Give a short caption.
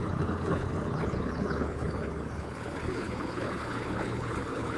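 Motor boat's engine running steadily, a low drone.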